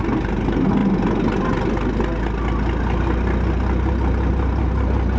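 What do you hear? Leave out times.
1917 Holt 120 crawler tractor's engine running steadily, held a bit fast to work its new, stiff tracks.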